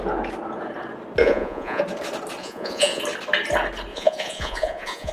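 Water pouring from a plastic bottle into a drinking glass, splashing and gurgling as the glass fills, with a sharp knock about a second in as the bottle is handled.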